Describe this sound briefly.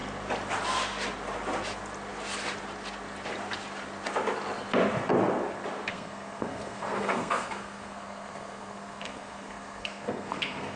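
Water in a koi holding tank: an aeration line bubbling and koi stirring the surface, heard as irregular splashes and knocks.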